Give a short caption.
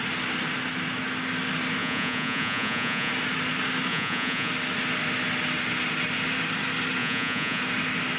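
John Deere combine harvester running in the field, a steady engine drone with a constant hum.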